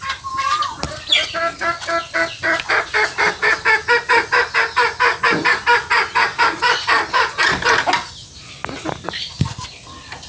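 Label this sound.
chicken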